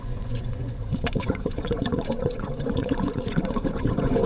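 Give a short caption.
Muffled underwater water noise heard through a camera's waterproof housing: a continuous low sloshing and rushing that swells and eases irregularly.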